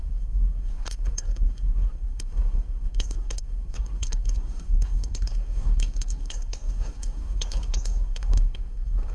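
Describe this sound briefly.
Aluminium carabiners and quickdraws jangling, clicking and scraping against a rusted steel anchor chain as climbing gear is handled at the anchor, in many short clicks over a steady low rumble on the microphone.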